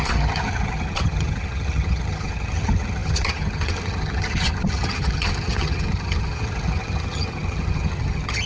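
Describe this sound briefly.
Small boat's outboard motor idling with a steady low rumble. Scattered knocks and clicks of gear being handled on the fibreglass deck come through over it.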